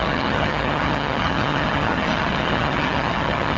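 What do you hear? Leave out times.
ChME3 diesel shunting locomotive's six-cylinder engine running steadily as it hauls a freight train. The container flatcars' wheels rumble on the rails.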